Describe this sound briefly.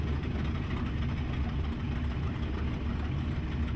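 The B-25 Mitchell's twin Wright R-2600 radial engines running at low power while the bomber taxis, heard from inside the cockpit as a steady, low-pitched engine sound.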